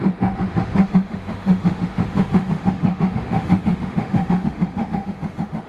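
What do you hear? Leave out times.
A train in motion.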